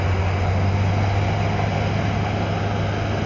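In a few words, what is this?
diesel engine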